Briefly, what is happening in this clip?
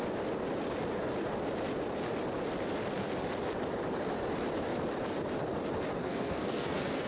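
2007 Triumph Sprint ST 1050's three-cylinder engine running steadily on the move, under a constant rush of wind noise.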